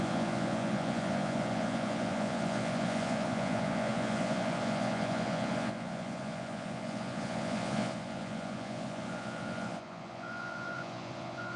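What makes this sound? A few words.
combine harvester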